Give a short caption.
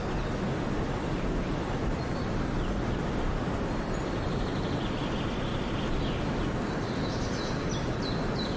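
Birds chirping in several separate bouts of quick high notes over a steady rushing background noise.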